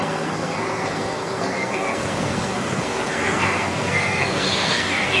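Outdoor ambience: a steady background hiss with a few short bird chirps, more of them in the second half.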